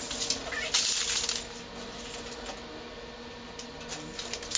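Steel tape measure rattling and clicking as its blade is pulled out and handled along a wooden beam, loudest in a short scraping burst about a second in, with lighter clicks near the end.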